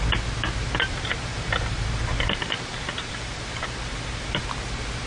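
Light, irregular metallic clicks and taps of hand tools working the bolts on an outboard motor's lower unit, about nine in all, with one louder knock about two and a half seconds in.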